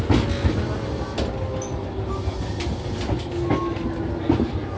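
Tobu 6050 series electric train car running on jointed track: a steady low rumble with the click of wheels over rail joints, the clicks coming further apart as the train slows. A faint motor and gear whine sinks slowly in pitch with the falling speed.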